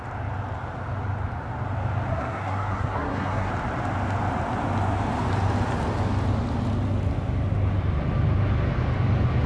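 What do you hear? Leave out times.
Canadian National GE C40-8 diesel locomotive approaching, its engine running with a low steady drone that grows steadily louder as it draws near, mixed with the rumble of the train rolling past.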